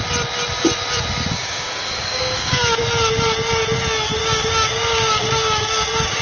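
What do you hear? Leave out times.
Handheld mini rotary grinder running at high speed with a steady high-pitched whine, grinding down the depth gauges (rakers) of a chainsaw chain. Its pitch sags briefly a few times as the tool is pressed against the chain.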